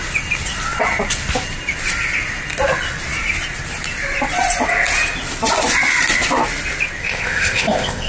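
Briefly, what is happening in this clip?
Aseel chickens clucking on and off in short calls, a few of them sharper and louder.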